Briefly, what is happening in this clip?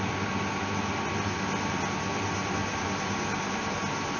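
Ultrasonic cleaning tank running with its water circulation pump: a steady hiss of churning water and motor hum under several high, steady whining tones.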